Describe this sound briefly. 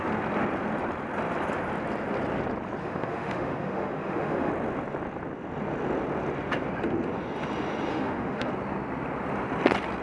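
Bike-share bicycle rolling over city pavement: steady tyre and road noise with wind on the microphone.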